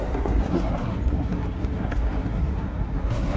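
A car driving slowly, heard as a low, steady rumble of road and engine noise with a few faint ticks.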